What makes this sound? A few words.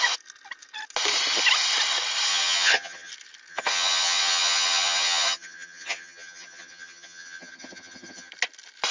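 soldering torch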